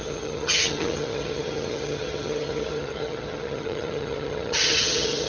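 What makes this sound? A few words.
faucet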